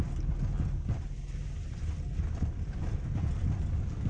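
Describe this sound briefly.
Cabin rumble of a Daihatsu Xenia driven over a rough, potholed road, with irregular dull knocks from the rear suspension that sound like metal hitting metal, 'dok-dok, dok-dok'. This is typical of worn rubber bushings in the rear stabilizer bar and shock absorber mounts of an ageing Xenia/Avanza.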